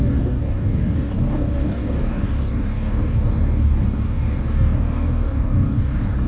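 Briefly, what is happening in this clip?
Motorcycle engine idling.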